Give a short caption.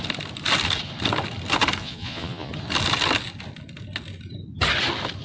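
Moulded chunks of dry sand and cement crushed and crumbled between bare hands over a plastic basin. Gritty crunching and crackling comes in a run of bursts with brief pauses, and the powder sifts and pours down.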